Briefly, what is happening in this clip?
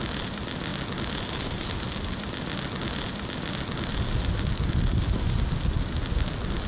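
Newly lit campfire of dry sticks and branches crackling, with many small snaps and pops over a steady hiss as the fire takes hold.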